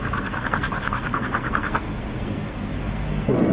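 Scratch-off lottery card being scraped, quick short strokes rubbing off the silver latex coating for about two seconds. Near the end there is a louder rustle of card being handled.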